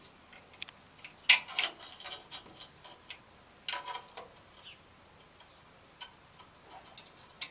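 Sharp metal clicks and taps as short screws are fitted by hand into a satellite dish mast and its steel wall bracket, irregular, with a loud pair about one and a half seconds in and a quick run of clicks near the end.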